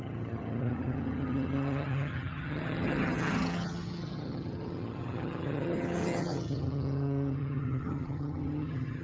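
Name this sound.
sports car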